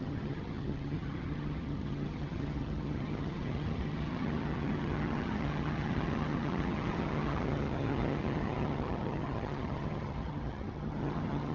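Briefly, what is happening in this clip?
Ocean surf breaking and washing up a sandy beach, swelling and easing in slow surges, with wind buffeting the microphone.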